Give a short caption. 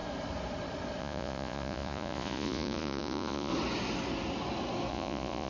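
Refrigerant recovery machine running steadily, its compressor pulling R-134a out of an air-conditioning system into a recovery cylinder.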